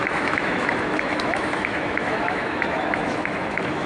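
A table tennis ball bouncing in a steady rhythm, about three sharp clicks a second, the usual bounce of the ball before a serve, over the chatter of a busy sports hall.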